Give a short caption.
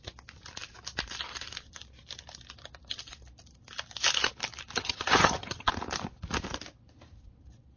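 Pokémon Temporal Forces booster pack's foil wrapper being torn open and crinkled by hand.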